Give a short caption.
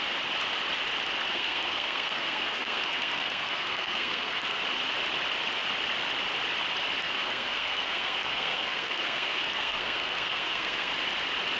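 Steady rush of the Brooks River flowing over shallow riffles, an even, unbroken water noise.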